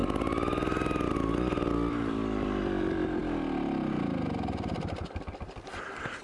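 Beta trials motorcycle engine running, rising in pitch briefly and then winding steadily down until it stops about four and a half seconds in. A few light clicks follow.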